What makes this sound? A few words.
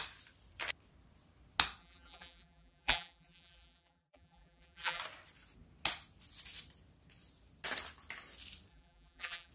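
scissors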